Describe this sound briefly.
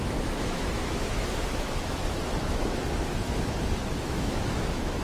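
Ocean surf breaking and washing in white foam: a loud, steady rush of water with no pauses.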